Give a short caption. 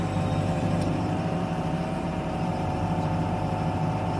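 Excavator's diesel engine and hydraulics running steadily, heard from inside the cab as the boom works.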